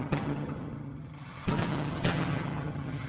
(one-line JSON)
{"title": "Maribor, Slovenia - stars falling", "date": "2015-07-12 00:02:00", "description": "fireworks, saturday night", "latitude": "46.56", "longitude": "15.65", "altitude": "269", "timezone": "Europe/Ljubljana"}